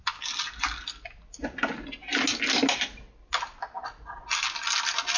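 Small plastic bags of LEDs crinkling and small parts clicking as the LEDs are taken out and handled one by one, in several short bursts.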